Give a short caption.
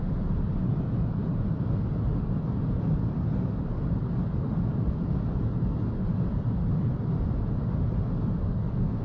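Steady road and wind noise of a BMW i3 electric car driving at speed: a constant low rumble of tyres and air, with no engine note over it.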